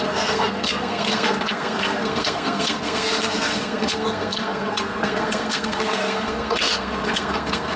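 Eating sounds: wooden chopsticks clicking and scraping against a stainless steel bowl of rice and vegetables, with mouth sounds of chewing. Irregular sharp clicks, several a second at times, over a steady low hum.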